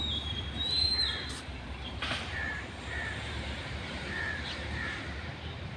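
Crows cawing in short repeated calls. A thin, high whistling tone that steps in pitch runs through the first second or so, and a single sharp click comes a little after two seconds in.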